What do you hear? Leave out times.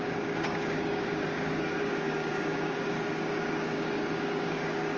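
TYM T25 compact tractor's diesel engine running steadily at full throttle, driving a loader-mounted hydraulic post-hole auger as it bores into the ground without bogging.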